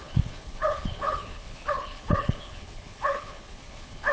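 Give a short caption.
Hunting hound baying on a hare's trail, out of sight.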